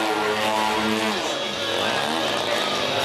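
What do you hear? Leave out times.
Engine of a radio-controlled aerobatic airplane in flight.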